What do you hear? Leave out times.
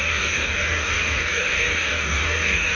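Yakovlev Yak-52's nine-cylinder radial engine and propeller running steadily in flight, a low drone under a loud, steady rush of airflow over a wing-mounted camera.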